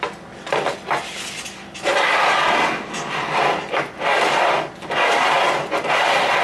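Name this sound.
can scraping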